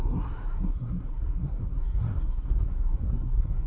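Steady low rumble of a manual Honda car's engine and tyres heard inside the cabin, the car creeping slowly up a slight incline on half clutch with a little throttle.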